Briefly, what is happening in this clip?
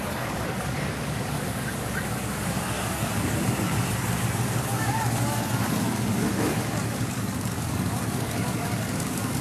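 Cars rolling slowly past one after another, their engines running at low speed.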